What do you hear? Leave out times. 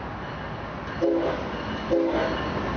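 BNSF freight train led by GE ES44DC diesel locomotives approaching with a rising rumble. As the locomotives pass.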